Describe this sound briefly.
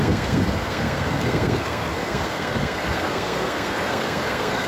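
Water rushing steadily over a reservoir's overflow weir, shallow water pouring across the concrete crest and spilling down in white water.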